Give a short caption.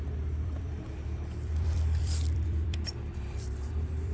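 RC scale crawler's electric motor and gearbox whining as it crawls over rock, the pitch gliding up and down with the throttle, over a steady low rumble.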